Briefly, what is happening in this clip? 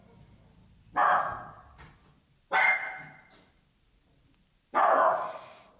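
A dog barking.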